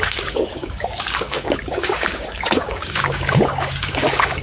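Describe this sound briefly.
Footsteps sloshing through a shallow creek, with water trickling and many irregular small splashes and clicks.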